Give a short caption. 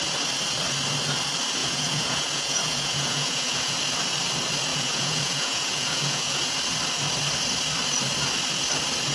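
CNC vertical milling machine running a spot-drilling program on a metal plate: a steady high hiss with a faint low hum that comes and goes.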